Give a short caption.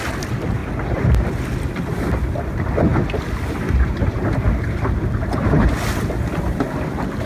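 Wind buffeting the microphone over water lapping against a small boat's hull on open sea, a steady low rush with a few brief louder bumps.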